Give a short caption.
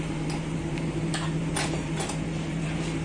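Hands tossing and separating oiled boiled noodles in an aluminium colander, with a few scattered light clicks and taps against the metal. A steady low hum runs underneath.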